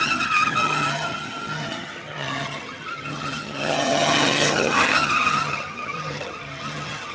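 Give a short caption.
Pickup truck doing donuts. The engine revs up and down again and again, and the spinning tyres squeal against the pavement.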